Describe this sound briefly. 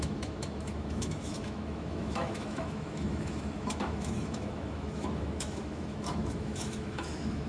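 Desktop jewelry laser welder (OPT-JW200) firing pulses along a metal plate's seam.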